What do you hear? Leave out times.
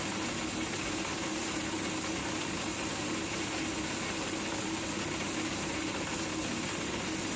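Old metal lathe with worn-out spindle bearings and gearbox running steadily at slow speed, pretty noisy with a constant mechanical hum and rumble, while an HSS vertical shear tool takes a light finishing cut on hot-rolled steel.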